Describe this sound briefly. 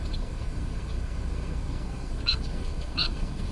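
European bee-eaters calling.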